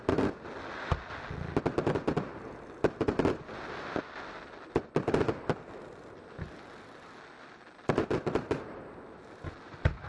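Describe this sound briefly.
Fireworks display: a rapid run of launch thumps and aerial shell bangs from shells and cakes.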